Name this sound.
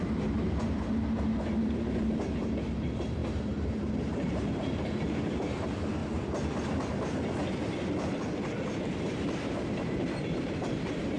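freight train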